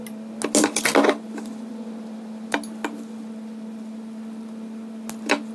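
Sharp clicks and rattles of small parts and wire leads being handled on a wooden workbench: a loud cluster about half a second in, then a few single clicks later. A steady low hum from a running heater lies under them.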